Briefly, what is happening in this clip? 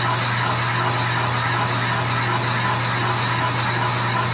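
Drill press running with a large boring bit cutting into a log: a steady motor hum under the rasping of wood being bored out.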